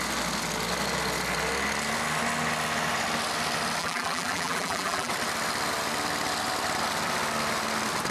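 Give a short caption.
Toro CCR 3650 snowblower's 141 cc two-stroke engine running steadily while its rubber-paddled rotor throws dense, icy snow out the chute. The engine note wavers up and down a little at times.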